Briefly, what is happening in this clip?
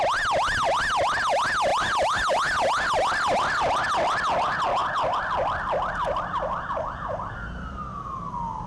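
British police car siren on an emergency call.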